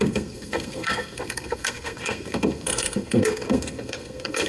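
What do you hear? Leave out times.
Fox Body Mustang clutch cable being worked by hand into its click adjuster at the firewall: irregular light clicks and small rattles, a few sharper ones among them.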